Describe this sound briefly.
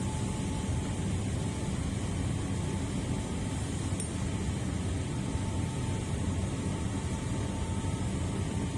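Steady low rumble of background noise, unchanging in level, with a faint thin hum above it.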